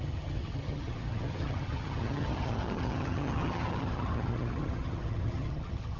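A car passing by, its engine and tyre noise swelling to a peak about three and a half seconds in and then fading away.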